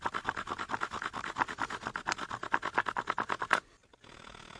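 A stone flake sawing back and forth across a wooden branch to cut it through, in quick, even rasping strokes of about eight a second. The strokes stop about four seconds in.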